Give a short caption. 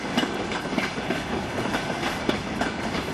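Log-loaded freight wagons of a departing train rolling past at low speed.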